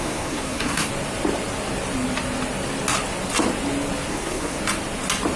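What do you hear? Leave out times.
Handling noise from a hard plastic surge protector casing: about eight sharp clicks and taps, irregularly spaced, over a faint steady hiss.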